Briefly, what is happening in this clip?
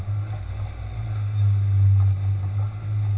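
Outboard motor on a small fishing boat running steadily under way: a low, even drone with water wash and some wind noise over it.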